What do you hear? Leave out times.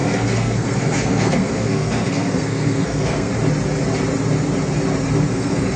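Continuous brush-screw potato washing and peeling machine running loaded with potatoes.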